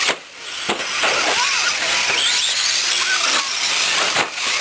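Electric 1/10-scale 4WD short course RC trucks racing past, their motors whining up and down in pitch with the throttle over tyre noise on dirt. A few sharp knocks and a brief drop in level about half a second in.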